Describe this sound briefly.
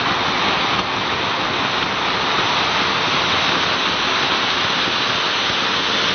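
Large Cock-brand anar (flower-pot fountain firework) burning, with a steady rushing hiss as it sprays sparks.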